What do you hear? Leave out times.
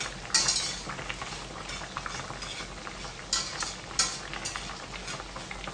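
Diced bacon frying in a stainless steel pan, sizzling steadily, while a spatula stirs it and scrapes against the pan, with several sharp scrapes along the way.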